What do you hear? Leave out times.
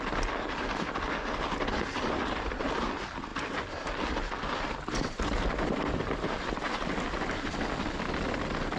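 Mountain bike riding down a snowy trail: a steady rush of tyre and ride noise full of crackles and clicks from the bike rattling over the rough ground.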